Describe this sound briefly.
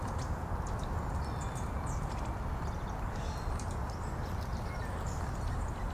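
Water pouring from a garden fountain spout and splattering in a steady patter, with short, high bird chirps scattered over it.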